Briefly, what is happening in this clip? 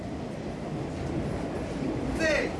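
C14 metro car running underway, heard from inside the car as a steady low rumble.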